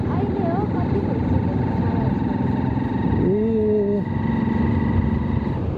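Motorcycle riding along at steady speed, its engine and the wind and road noise heard from the handlebar-mounted camera as a continuous rumble. A brief held voice sound comes about three and a half seconds in.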